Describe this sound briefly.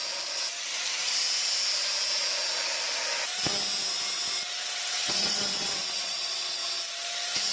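Angle grinder grinding a steel knife blank cut from a tractor disc: a steady motor whine under the harsh rasp of the disc on steel.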